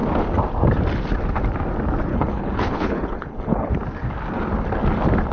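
Wind buffeting a chest-mounted GoPro as a Forbidden Dreadnought mountain bike descends a wet dirt trail, with tyre noise and frequent small knocks and rattles from the bike over the rough ground.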